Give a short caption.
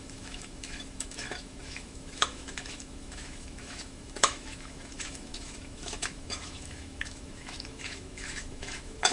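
Someone eating from a plate: chewing.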